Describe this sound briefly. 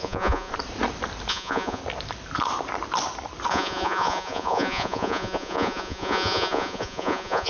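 Close-miked eating sounds of a person biting and chewing raw shrimp.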